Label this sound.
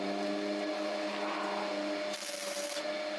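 welder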